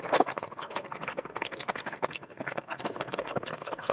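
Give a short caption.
Close-miked eating sounds: a person chewing curried chicken and rice with mouth clicks and smacks, and hands squeezing and mixing rice and curry, giving a run of irregular crackly clicks.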